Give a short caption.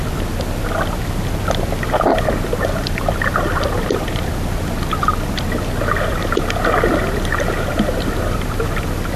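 Water gurgling and sloshing around an underwater camera, faint.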